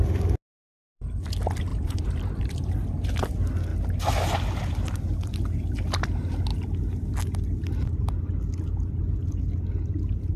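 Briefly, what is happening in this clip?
Water sloshing and trickling as a fishing net is worked through the shallows at a muddy river edge, over a steady low rumble.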